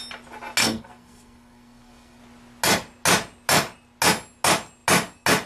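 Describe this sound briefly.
A metal rock slider for a scale RC crawler banged hard against a metal plate as a stress test.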